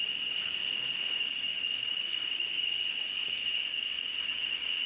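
Steady high-pitched drone of cicadas, one unbroken buzzing tone that holds at an even level throughout.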